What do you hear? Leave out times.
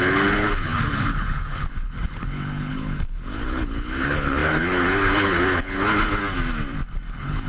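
Yamaha YZ250F 250 cc four-stroke single-cylinder motocross engine revving up and down over and over as the bike accelerates, shifts and slows around the track. Scattered knocks and clatter run through it.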